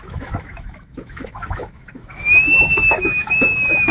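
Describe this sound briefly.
Water splashing and dripping, with small scattered knocks.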